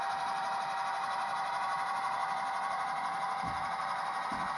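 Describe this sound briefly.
Model railway grain train of hopper wagons and covered vans running past on the track: a steady whirring rumble of the small wheels on the rails.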